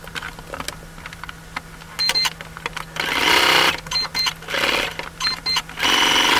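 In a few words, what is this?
sewing machine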